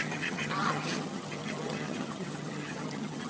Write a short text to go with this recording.
Soundscape of birds in the stream by the TH Path